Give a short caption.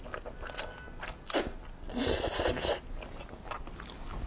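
Close-up mouth sounds of a person slurping and chewing thick spicy fire-chicken instant noodles, in a few short bursts.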